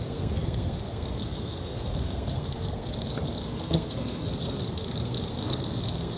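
Frogs calling in a steady, high, pulsing chorus, with a few short bird chirps about three and a half seconds in, over a low rumble of wind.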